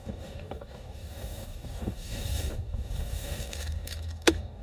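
Premixed two-stroke fuel trickling from a plastic gas can's spout into a Ryobi string trimmer's small plastic fuel tank as it is topped up. A single sharp click about four and a half seconds in.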